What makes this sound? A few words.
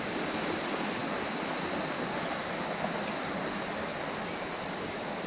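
crickets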